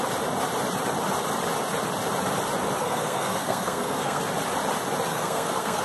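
A fish-stocking truck's discharge tube gushing water and trout into a lake, a steady rushing splash where the stream hits the surface.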